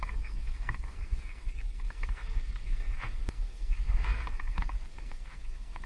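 Boots scuffing and stepping down a rock face during an abseil, with scattered sharp clicks and taps from the rope and climbing gear, over a steady low rumble.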